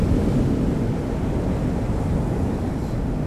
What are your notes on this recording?
incoming tide ... in the lee of a wall ... blowing a hooley ... lavalier mics clipped to a bag ...